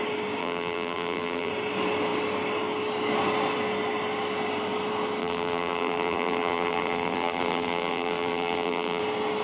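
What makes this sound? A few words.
vacuum cleaner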